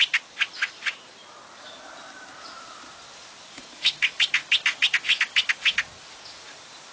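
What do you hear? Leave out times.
Streak-eared bulbul calling.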